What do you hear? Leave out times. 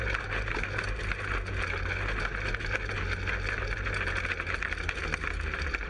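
Manco Helix 150 go-kart's engine running as the kart drives over a leaf-covered forest floor, with wind rumble on the on-board microphone.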